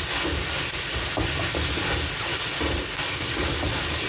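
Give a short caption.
Crisp-fried chana dal being stirred with a silicone spatula in a non-stick kadai, mixing in chili powder and salt: an uneven scraping and rattling of the dal against the pan over a light sizzle of hot oil, with a few sharp clicks.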